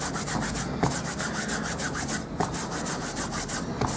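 An Embossing Buddy anti-static pouch rubbed quickly back and forth over a narrow strip of cardstock: a soft, even, rhythmic swishing of many strokes a second. It is the step that takes the static off the paper before heat embossing.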